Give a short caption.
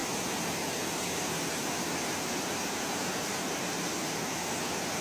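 Muddy flash-flood water rushing in a torrent down a street, a loud, steady rush.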